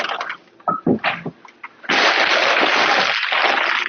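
Plastic bag crinkling and rustling, a dense stretch of about two seconds, after a few light knocks and handling noises in the first second or so.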